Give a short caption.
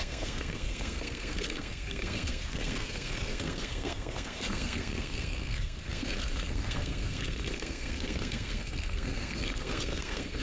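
Rocky Mountain Slayer full-suspension mountain bike running fast down a dirt trail: tyres rumbling over dirt and roots, and the bike rattling and clattering over many small bumps. A constant low rumble of wind on the helmet camera's microphone runs under it.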